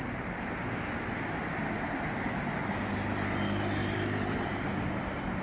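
Street traffic on a busy city road, a steady wash of tyre and engine noise. A vehicle passes closer about halfway through, its engine hum swelling and then fading.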